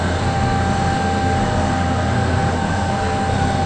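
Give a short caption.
Caustic soda granules tipped from a container into a small cup on a weighing scale.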